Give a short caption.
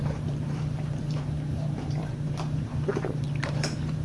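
Scattered light taps of fingertips on a tabletop, a child counting on her fingers while adding in her head, over a steady low hum.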